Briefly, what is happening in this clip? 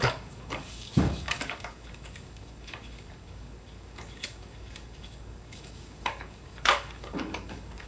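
Irregular clicks, taps and knocks of a plastic intake manifold being set back in place and handled by gloved hands.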